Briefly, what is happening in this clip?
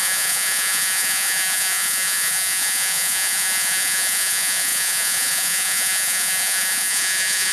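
Sawmill band saw running steadily, its blade sawing lengthwise through a log: a steady high hiss with a faint steady tone in it.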